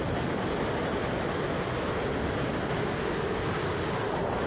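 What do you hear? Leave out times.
Thunderstorm ambience.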